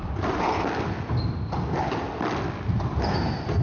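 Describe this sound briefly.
Squash rally: the ball smacking off rackets and the court walls again and again, each hit echoing in the enclosed court, with shoes squeaking on the wooden floor.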